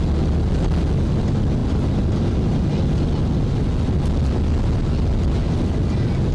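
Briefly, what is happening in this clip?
Boeing 767-400ER landing rollout heard from inside the cabin: a loud, steady rumble of the engines and the wheels on the runway as the airliner slows with its spoilers raised.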